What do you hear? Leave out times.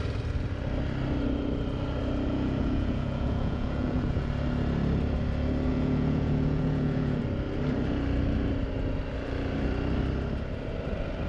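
BMW G 310 GS single-cylinder engine running as the motorcycle rides along a rough dirt track, its note rising and falling several times with throttle and gear changes, over a steady rush of wind and road noise.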